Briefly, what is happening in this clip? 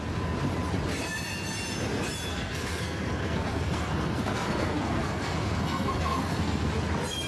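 Freight train covered hopper cars rolling past on derailed wheels at a track frog, with steady rolling noise, scattered high-pitched wheel squeals and clanks throughout.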